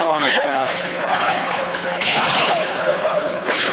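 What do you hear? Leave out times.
Hockey spectators at an ice rink shouting and cheering in many overlapping, high-pitched voices, with sharp clacks and thuds of sticks, puck and skates scattered through it.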